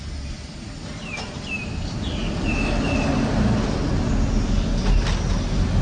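A low rumbling noise grows steadily louder, with a run of about five short, high, falling chirps in the first half.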